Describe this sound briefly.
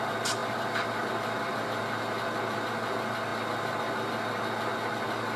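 Engine sound from the speakers of two sound-equipped HO scale EMD Geep diesel models, running steadily under load as they pull a long string of cars.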